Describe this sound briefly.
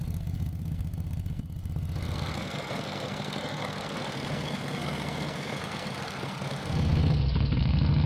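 Matchless Model X 1-litre V-twin motorcycle engines running, heard across several edited clips.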